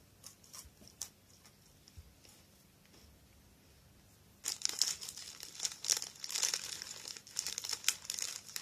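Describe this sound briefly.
A snack wrapper being handled and crinkled in the hands: scattered light rustles.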